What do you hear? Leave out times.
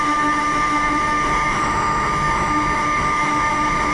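Electric heat gun running steadily on high, a constant whining hum from its fan motor over the rush of hot air, while it heats a circuit board to melt the lead-tin solder.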